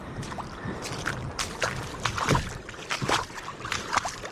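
Water sloshing and splashing in uneven strokes as a plastic fishing kayak is dragged on foot through shallow, muddy water.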